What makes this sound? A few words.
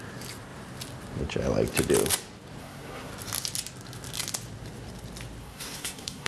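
velcro strap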